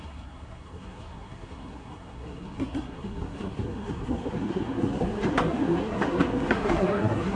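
Old-type Ueda Kotsu electric railcar running past, its wheels clacking over the rail joints. The running noise builds over several seconds and peaks with a quick run of clacks, then falls away near the end.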